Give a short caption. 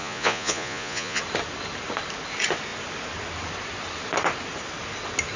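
Hand work on an electric motor: a scatter of small clicks, clinks and scrapes from metal parts and tools being handled.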